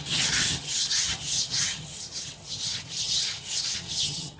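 Chalkboard duster wiping chalk off a blackboard in quick back-and-forth strokes, about two to three a second, stopping shortly before the end.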